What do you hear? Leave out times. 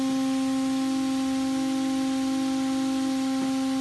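A pipe organ's 8-foot Gedeckt stop sounding one held note, middle C, over the breathy hiss of wind in the chamber. The pipe is diagnosed as sounding about a half step sharp.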